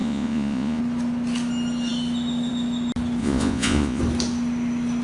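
A steady low hum, like a kitchen appliance or fan running, with a few knocks and a rumbling rub about three and a half seconds in as a rolling pin is handled on a steel worktable.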